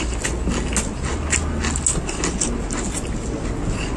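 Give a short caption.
A person chewing food close to the microphone: moist chewing with many short crunches and clicks of the mouth.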